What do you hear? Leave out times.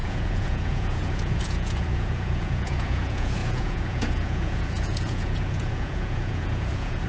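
Semi-truck diesel engine running with a steady low rumble heard from inside the cab.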